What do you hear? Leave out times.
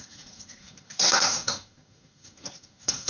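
Plastic toy cups and a bowl clattering and tapping on a tiled floor as a baby bangs and drops them.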